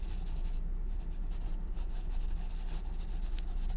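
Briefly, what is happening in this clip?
Pencil scratching on drawing paper in quick sketching and hatching strokes, over a steady low hum.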